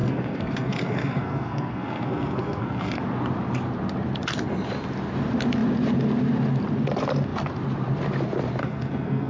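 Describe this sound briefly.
Road traffic crossing the bridge overhead.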